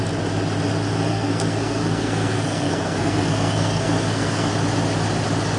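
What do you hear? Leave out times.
A muscle car's engine running at steady revs, a low, even engine note that holds the same pitch throughout.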